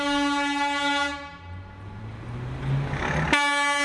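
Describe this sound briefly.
Vehicle horn honking.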